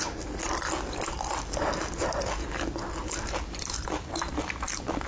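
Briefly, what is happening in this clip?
A person biting into and chewing a crisp-crusted fried patty: dense crunching, crackling and chewing.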